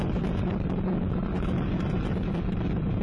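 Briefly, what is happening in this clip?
Ariane 5 rocket climbing just after liftoff, its Vulcain main engine and two solid rocket boosters giving a steady, loud low rumble.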